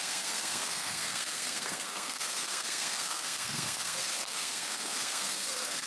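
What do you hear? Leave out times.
Skis hissing and scraping over snow, with wind rushing on the phone's microphone, growing steadily louder as the descent goes on.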